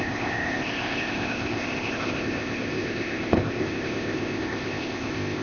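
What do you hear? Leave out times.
A steady mechanical hum.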